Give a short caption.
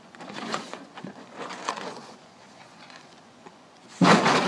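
A block of ice sliding and scraping over the bottom of a hard plastic kiddie pool as horses push and lick it with their muzzles.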